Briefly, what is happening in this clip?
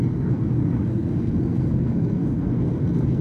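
Steady cabin drone of a Boeing 737-800 on approach, heard from a window seat inside the cabin: the CFM56 engines and the airflow over the fuselage make an even, low rumble that does not change.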